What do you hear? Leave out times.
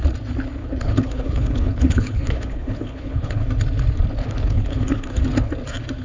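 Cyclocross bike ridden at race pace over rough ground, with a constant low rumble of wind on the microphone and frequent rattles and clicks from the bike.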